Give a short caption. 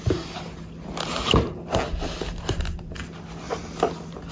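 Paper and cardboard packaging being handled: irregular rustling and crinkling as white wrapping paper is unfolded from a cardboard box, with scattered sharp taps.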